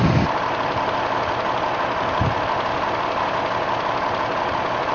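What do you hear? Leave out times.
Fire engine idling steadily.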